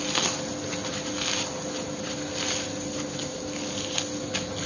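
Soft rustling and light crackling of thin, flaky msemen flatbread being torn and crumpled into small pieces by hand, with a few light ticks, over a faint steady hum.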